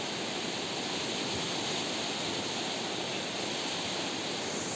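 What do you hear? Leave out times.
A river in flash flood after a cloudburst: fast, muddy floodwater rushing with a steady, loud, unbroken roar.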